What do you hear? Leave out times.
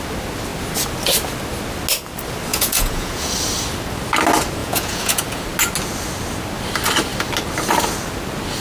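Thin metal rods and pliers being handled on a wooden workbench: scattered sharp clicks and clinks.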